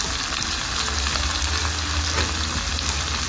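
Electric skillet of napa cabbage, leafy greens and tofu cooking on high heat, sizzling steadily with many small crackles and pops.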